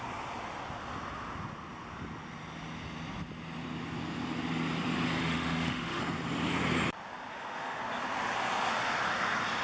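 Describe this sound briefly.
Outdoor background of passing vehicles.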